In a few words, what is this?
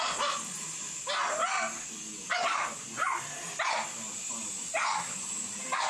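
dog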